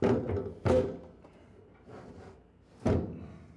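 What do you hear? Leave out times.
A metal garage wall cabinet knocking and clunking as it is lifted onto its wall brackets. There are about four sharp knocks.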